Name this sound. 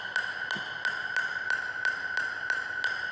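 table tennis ball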